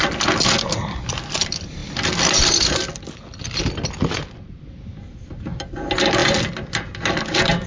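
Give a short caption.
Heavy steel chain being pulled and handled around a tractor's rusty hitch plate: the links clink and rattle in irregular bursts.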